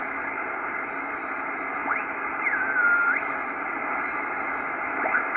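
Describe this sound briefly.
Receiver audio from a Ten-Tec Corsair II HF transceiver as its main dial is tuned down across the 20-metre band.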